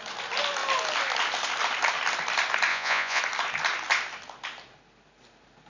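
Audience applauding, dying away after about five seconds.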